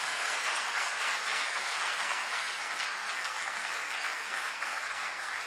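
A large seated audience applauding, an even clatter of many hands clapping that eases slightly near the end.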